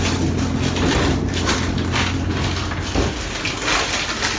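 Two sharp knocks about two seconds apart, the first louder, with light rustling between, as things are taken from a refrigerator and its door is shut. A low steady hum stops at the second knock.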